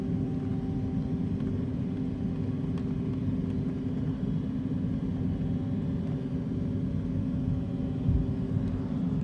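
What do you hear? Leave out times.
Goodman gas furnace starting on a call for heat.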